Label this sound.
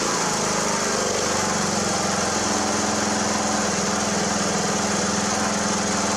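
lawn tractor engine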